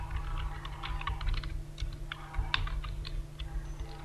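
Typing on a computer keyboard: a quick, irregular run of soft key clicks, with a faint steady hum beneath.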